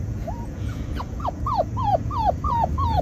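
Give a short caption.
Six-week-old Australian Labradoodle puppy yipping and whining.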